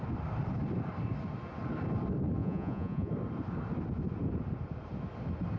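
Jet engine noise from an ANA Boeing 787's Rolls-Royce Trent 1000 turbofans as the airliner rolls along the runway: a steady loud rush with a faint steady whine, and strong wind buffeting the microphone.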